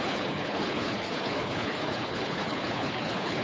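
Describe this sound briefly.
Chewing gum making machine line running: a steady, even noise with no distinct rhythm or beat.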